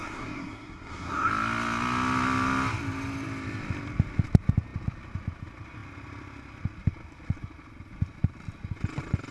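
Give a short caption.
Honda CRF450X dirt bike's single-cylinder four-stroke engine running on the trail.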